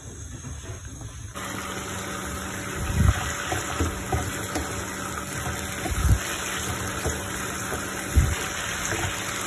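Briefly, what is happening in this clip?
Bacon frying in a pan on a gas hob, a loud, steady sizzle with a few knocks of a utensil.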